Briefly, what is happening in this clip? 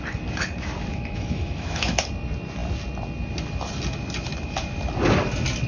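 Scattered crunches and rustles of a tegu lizard in its wood-chip enclosure, with a faint steady high whine underneath.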